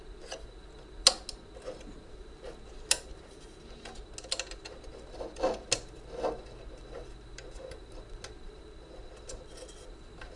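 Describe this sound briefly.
Scattered small clicks and taps of the metal bracket and blue plastic latch of a Dell PowerEdge R820 PCIe riser cage being handled as a card is fitted.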